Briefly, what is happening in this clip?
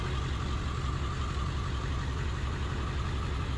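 Truck engine idling steadily, a low even rumble.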